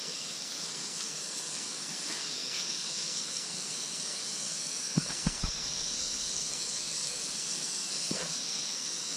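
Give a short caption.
Dry tree-bark strips rustling and crackling as they are handled.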